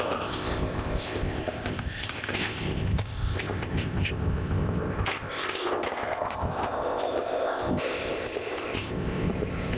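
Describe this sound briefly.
Skateboard wheels rolling on smooth concrete, with repeated sharp clacks of the board popping, landing and hitting ledges.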